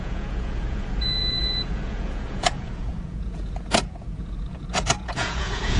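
Toyota RAV4 engine running steadily, with a short beep about one and a half seconds in. A series of sharp clicks follows as the ignition is switched off and back on, and the starter cranks the engine back to life near the end.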